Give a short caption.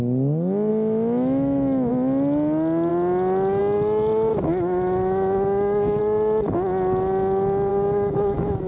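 Kawasaki Ninja ZX6R inline-four through an Akrapovic carbon exhaust, heard from right beside the muffler while riding. The engine note climbs with the revs and drops sharply at each gear change, several times over.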